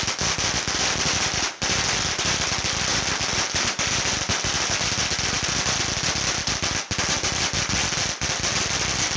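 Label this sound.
firecrackers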